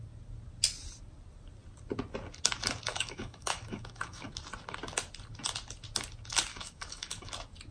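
A candy wrapper being crinkled and handled, a faint run of irregular crackles after a single click about a second in.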